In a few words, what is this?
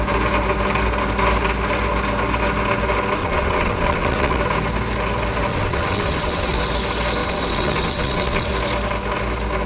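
drill press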